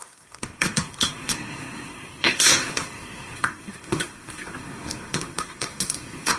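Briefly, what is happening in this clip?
Small clicks and scrapes of a precision Phillips screwdriver backing out tiny screws from a smartphone's internal plate, with light tapping and handling of the phone's parts.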